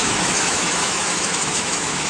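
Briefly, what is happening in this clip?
Heavy hail coming down: a dense, steady hiss of hailstones striking the ground, trees and building surfaces.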